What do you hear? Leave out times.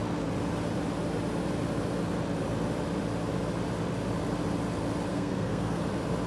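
JCB backhoe loader's diesel engine running steadily under work, a constant hum.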